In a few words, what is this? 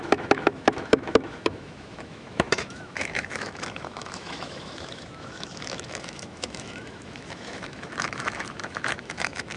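ice-cream scoop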